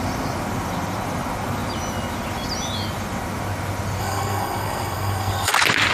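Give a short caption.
Wicked Ridge NXT 400 crossbow firing a single shot.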